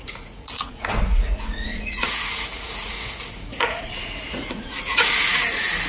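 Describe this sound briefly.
Knife scraping and clicking on rock clam shells as they are cleaned at a kitchen sink.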